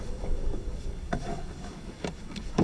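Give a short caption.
Scattered metal clinks and knocks of hand tools and sockets being handled on the rear strut mounting bolts, over a low rumble of handling noise.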